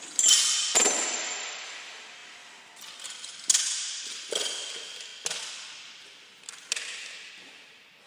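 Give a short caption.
Barbell with black bumper plates being handled: a series of about six sharp metal clangs, each ringing out and fading.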